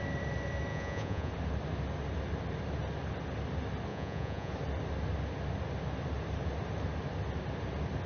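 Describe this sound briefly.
Airbus A320ceo cabin noise in flight: a steady roar of engines and rushing air.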